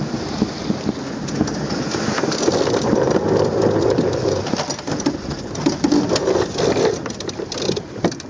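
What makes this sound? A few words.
sailboat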